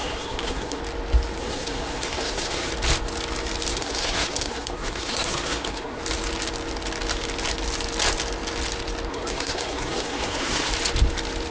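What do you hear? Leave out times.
Clear plastic packaging crinkling and rustling as it is handled, with a few dull knocks.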